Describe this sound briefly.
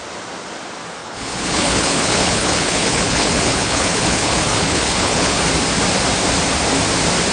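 Waterfall pouring into a rock pool.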